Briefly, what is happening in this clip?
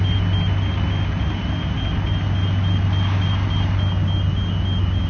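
Low-profile tunnel service train's tractor unit driving slowly while pulling loaded segment wagons, with a steady low drone and a rapid high pulsing warning beep.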